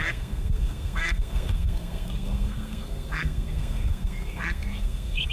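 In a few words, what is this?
waterfowl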